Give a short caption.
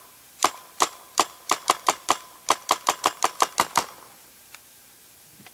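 Compressed-air paintball gun firing herbicide gel-cap rounds.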